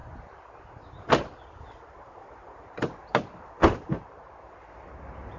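Citroën Berlingo tailgate slammed shut about a second in. About two seconds later comes a quick run of four sharp knocks and clunks at the tailgate, the third the loudest.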